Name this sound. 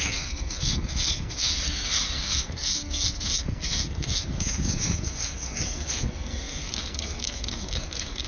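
scrubbing brush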